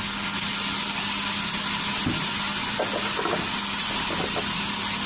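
Potatoes, peas and tomatoes frying in oil in a pan, a steady sizzle with a low hum underneath. A few small clicks or pops come a little after two seconds in and again around three seconds.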